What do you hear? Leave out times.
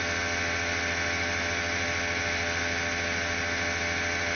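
Rans S12 ultralight's engine and propeller droning steadily in flight.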